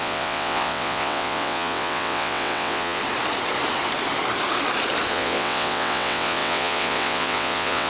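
Steady rushing of a mountain river's flowing water.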